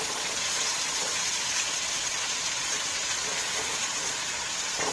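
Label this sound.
frying food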